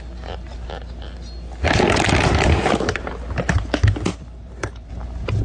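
A kitten crunching food from its bowl, with scattered crisp clicks of chewing. About one and a half seconds in there is a loud crackling rustle lasting about a second.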